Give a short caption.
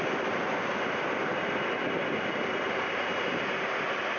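Airbus A330-200 twin jet engines, Rolls-Royce Trent 700 turbofans, running at taxi power.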